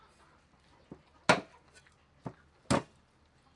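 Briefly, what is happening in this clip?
Meat cleaver chopping raw chicken wings on a wooden chopping block.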